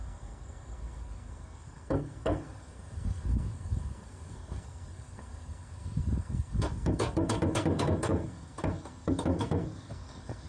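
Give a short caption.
Hammer striking a screwdriver against the rusted lock ring of a car's fuel tank sending unit, knocking it around to turn it past its stoppers. Sharp metallic taps come in bursts.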